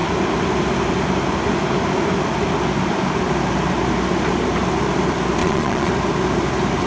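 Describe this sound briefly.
JCB backhoe loader's diesel engine running steadily while the rear backhoe arm works.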